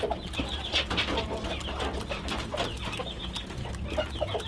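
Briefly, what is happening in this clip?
Chickens clucking, mixed with many short clicks, over a low steady hum.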